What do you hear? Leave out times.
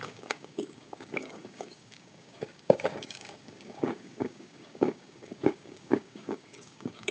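Chewing and crunching of a dry, crumbly chunk of edible clay spread with chocolate paste. Irregular sharp crunches come all through.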